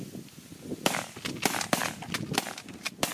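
A quick volley of shotgun shots, about eight in a little over two seconds, starting about a second in, too fast for a single gun.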